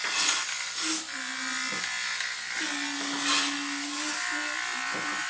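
Electric hair clippers running with a steady buzz while cutting a child's hair, with a few brief louder swishes as they pass through it.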